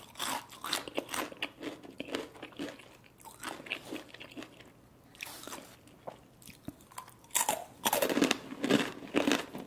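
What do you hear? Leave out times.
Takis Blue Heat rolled tortilla chips being bitten and chewed: a run of sharp, dry crunches.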